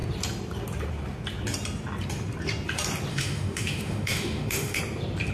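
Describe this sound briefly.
Metal spoon clinking and scraping against a ceramic bowl during a meal: scattered light clicks at irregular intervals.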